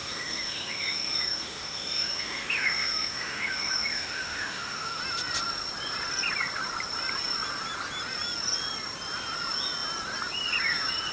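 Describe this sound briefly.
East African dawn chorus: many birds calling and singing over one another in chirps, trills and quick sweeping notes, over a steady high-pitched insect trill.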